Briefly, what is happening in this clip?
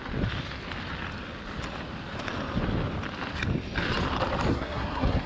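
Mountain bike ridden along a dirt trail: knobby tyres on dirt and leaves, the bike rattling and clicking over bumps, with wind buffeting the camera microphone.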